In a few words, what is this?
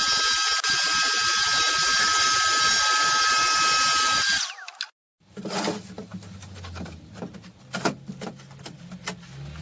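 power tool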